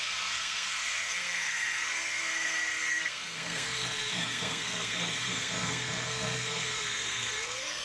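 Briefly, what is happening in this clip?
Angle grinder with a cut-off wheel cutting through the steel tailgate hinge of a truck service bed. Its whine dips in pitch as the wheel bites and recovers between cuts.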